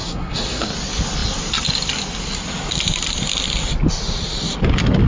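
Aerosol spray paint can hissing as it sprays a blue outline, stopping briefly twice, with some low thuds near the end.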